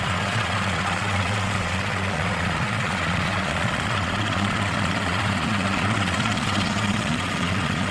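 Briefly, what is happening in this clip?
Super Puma military helicopter running on the ground with its main rotor turning, a steady low hum under a faint high turbine whine.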